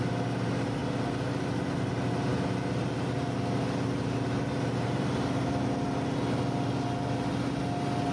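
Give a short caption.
Motorboat engine running under way.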